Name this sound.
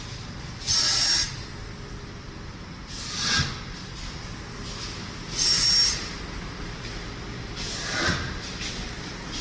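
egg tray machine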